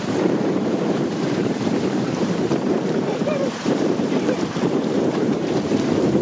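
Steady rushing noise of wind buffeting the microphone over choppy open water.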